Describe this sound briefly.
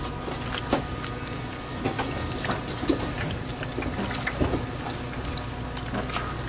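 Steady running or pouring liquid, with many small clicks and clatters scattered through it.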